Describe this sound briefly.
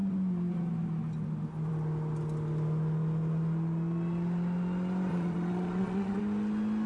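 Lotus sports car's engine heard from inside the cabin while driven hard on a circuit.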